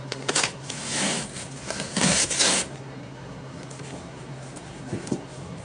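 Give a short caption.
Cardboard shipping box being handled and opened.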